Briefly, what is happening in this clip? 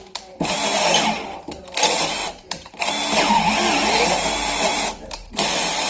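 Brushed Makita BHP453 18 V combi drill on slow speed driving an M12 spiral-flute machine tap into 12 mm steel plate. It starts quieter.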